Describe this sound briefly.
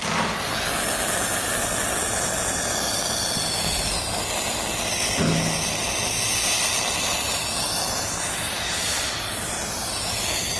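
Sodium metal fizzing steadily on the surface of water as it reacts, giving off hydrogen gas.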